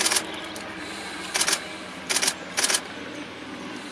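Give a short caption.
Five short, sharp clicks at irregular intervals over steady outdoor ambience.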